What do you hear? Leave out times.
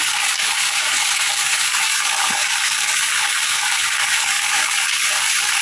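Heavy rain falling steadily, an even hiss.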